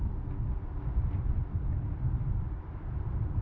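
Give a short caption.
Steady low rumble of wind buffeting the camera microphone and tyre noise while riding a Kaabo Wolf King GT electric scooter along a paved path, with a faint steady high tone underneath.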